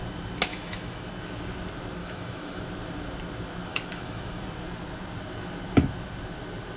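A metal fork clicking and tapping against a plastic bowl and plate, a few separate sharp clicks, with a louder, duller knock near the end, over a steady background hum.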